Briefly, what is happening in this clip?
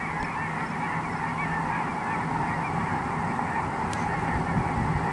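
A huge flock of snow geese calling all at once: a dense, steady din of countless overlapping honks.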